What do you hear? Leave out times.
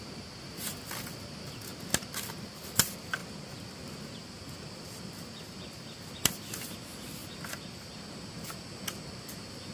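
Insects chirring steadily at a high pitch, with irregular light clicks and knocks scattered through, a few of them sharper than the rest.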